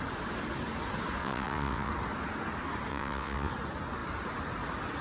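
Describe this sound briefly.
Steady city traffic noise, a continuous rumble and hiss with no single vehicle standing out.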